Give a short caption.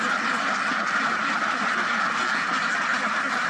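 A large flock of hundreds of domestic ducks quacking all at once, a dense, steady chorus of overlapping calls with no pauses.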